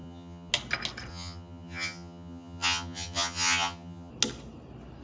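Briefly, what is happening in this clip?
A metal wire whisk and a spoon scraping and clinking against a stainless steel saucepan as they stir a thickening cornstarch sauce.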